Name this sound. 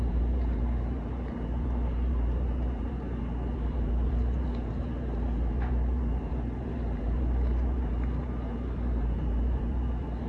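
machine hum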